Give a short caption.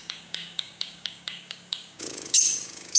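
Lutino rosy-faced lovebird chattering: rapid runs of short, high, sharp chirps in clusters.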